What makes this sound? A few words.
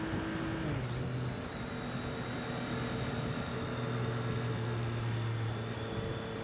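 motorcycle engine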